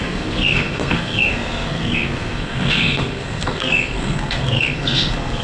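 A bird chirping over and over, short falling chirps about two a second, with a single sharp click about half a second in.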